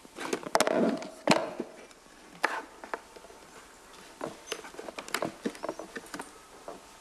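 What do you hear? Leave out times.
Handling noise at a lectern: knocks, clicks and rustles of a laptop and its cables being set up close to the microphone.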